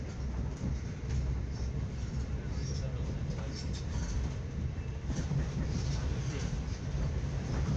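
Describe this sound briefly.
Inside a moving train carriage: the steady rumble of the train running, with frequent clattering and rattling from the wheels and carriage.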